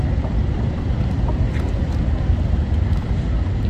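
Steady low outdoor background rumble, with a few faint ticks.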